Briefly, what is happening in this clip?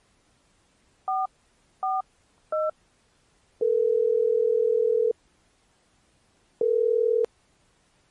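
Phone keypad beeps as 988 is dialed: three short two-note tones.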